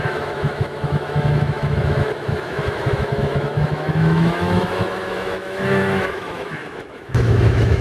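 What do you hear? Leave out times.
Snowmobile engine running under way across snow.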